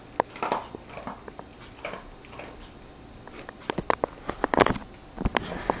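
A dog eating dry kibble from a plastic bowl while lying down: scattered crunches and clicks, sparse at first, then louder and more frequent over the last couple of seconds.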